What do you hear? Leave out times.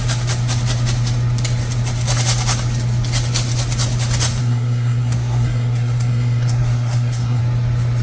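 Garlic cloves being grated on a flat metal hand grater.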